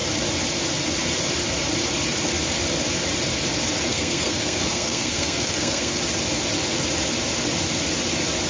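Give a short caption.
KitchenAid Superba top-load washing machine filling: a steady rush of water spraying into the tub onto the clothes while the agitator stays still.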